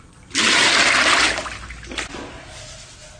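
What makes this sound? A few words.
pouring water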